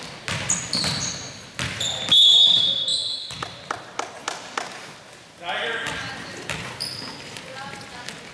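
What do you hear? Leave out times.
Indoor basketball game: a basketball bouncing on the hardwood court, short high sneaker squeaks, and players and spectators calling out.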